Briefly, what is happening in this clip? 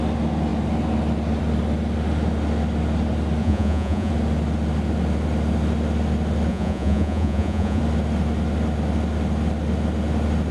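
Cessna 150H's four-cylinder Continental O-200 engine and propeller running steadily in flight, heard as a constant low drone from inside the small cabin.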